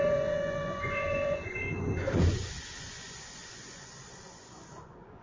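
Kyoto subway 20 series train's door buzzer sounding, stopping about one and a half seconds in. The doors then shut with a thump, followed by a hiss that dies away about five seconds in.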